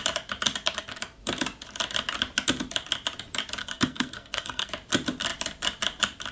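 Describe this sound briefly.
Typing on a Motospeed GK82 wireless mechanical keyboard with red linear switches: a dense, continuous clatter of keystrokes, with a couple of brief lulls.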